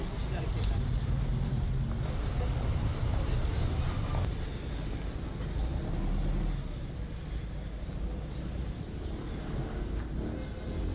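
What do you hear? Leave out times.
City street ambience.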